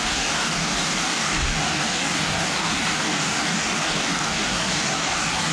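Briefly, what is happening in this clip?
Steady rain falling, a dense even hiss sprinkled with the patter of individual drops.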